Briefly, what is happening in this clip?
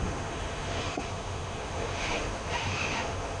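Spinning fishing reel being cranked, reeling in line with the rod bent under load, with a faint whirring that comes and goes over steady wind and water noise.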